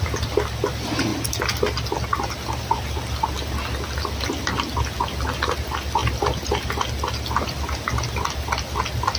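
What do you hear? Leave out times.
A red fox lapping raw egg from an enamel bowl.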